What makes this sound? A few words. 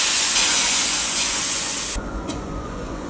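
frying batter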